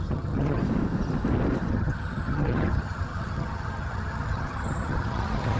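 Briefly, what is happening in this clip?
City bus engine and drivetrain running while the bus is driven, heard from inside the cab: a low rumble with a hum that rises and falls in pitch in steps as the bus speeds up and slows.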